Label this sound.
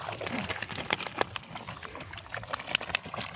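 draining water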